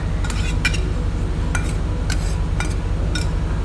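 A few light, scattered clinks of a utensil against dishware over a steady low hum.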